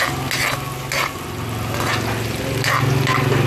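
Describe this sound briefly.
Metal spatula scraping and stirring chopped shallots and green chilies sizzling in oil in an aluminium wok, in a run of short strokes.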